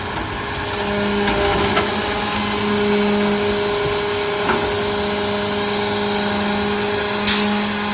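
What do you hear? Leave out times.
Heil 5000 rear-loader garbage truck running with its engine held at a raised, steady speed while the packer hydraulics cycle, with scattered knocks as bulky items go into the hopper.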